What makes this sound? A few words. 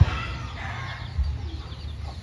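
chicken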